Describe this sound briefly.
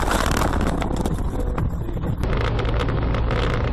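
Car driving noise, engine and tyres on the road, with tyres skidding.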